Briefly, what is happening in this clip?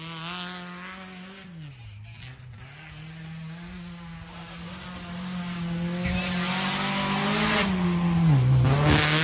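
Fiat Uno's engine revving hard as it is driven around a dirt gymkhana course. Its pitch climbs and drops again and again, with several short dips.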